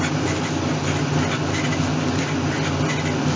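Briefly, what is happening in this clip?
Cross Bailey Medalist fountain pen's medium nib writing quickly on Clairefontaine paper: a faint, continuous nib-on-paper scratching of rapid repeated strokes.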